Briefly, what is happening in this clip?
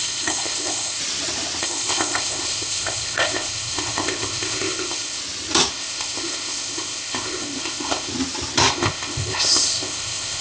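Chopped peppers and chillies sizzling steadily in a frying pan.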